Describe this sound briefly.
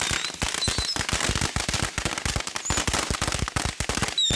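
A box of fireworks going off in a bonfire: a dense, rapid string of firecracker cracks and bangs, with short whistles here and there.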